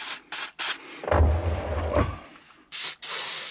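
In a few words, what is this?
aerosol spray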